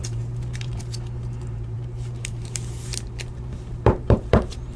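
Trading cards and plastic card holders handled on a tabletop, with faint clicks and rustles. About four seconds in come three quick knocks, a rigid plastic top loader tapped against the table.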